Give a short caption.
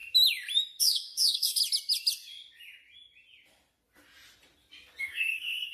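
Oriental magpie-robin (kacer) singing in long continuous phrases of varied whistles and chirps. Most phrases end in a fast run of rapid high notes, with short pauses between them.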